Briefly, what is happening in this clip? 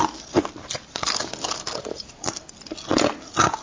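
Hard, thin sheets of clear ice being bitten and crunched: a dense, continuous run of crisp cracks and crunches.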